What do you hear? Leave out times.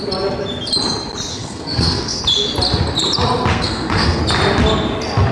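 Basketball game in play in an echoing sports hall: the ball bouncing on the floor again and again, many short high squeaks of sneakers on the court, and players' voices calling out.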